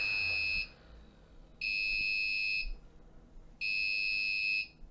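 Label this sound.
buzzer alarm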